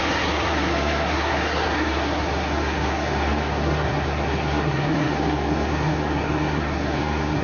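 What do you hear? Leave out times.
Diesel engine of a compact tracked loader running steadily as the machine moves a cut tree limb.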